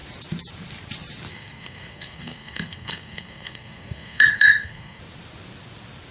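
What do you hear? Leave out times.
Plastic spoon stirring a thick paste in a small glass bowl: faint, irregular scraping and squishing.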